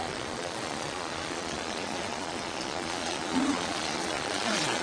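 Shallow running water rushing and splashing steadily around a man's boots as he wades through it in rubber waders. A short voice sound breaks in a little past halfway.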